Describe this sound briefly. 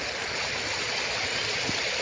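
Steady rushing of water flowing along a small irrigation ditch.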